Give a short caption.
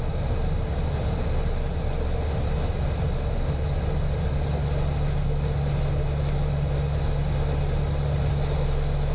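A car driving at steady speed, heard from inside the cabin.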